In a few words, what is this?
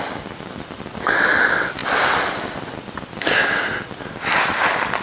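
breathing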